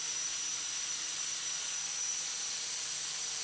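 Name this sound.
angle grinder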